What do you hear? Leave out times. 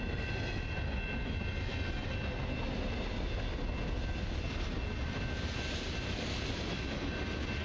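Freight cars of a long mixed freight train rolling past close by: a steady rumble and rattle of steel wheels on rail with clickety-clack over the joints. Thin, steady high-pitched whines ride over it throughout.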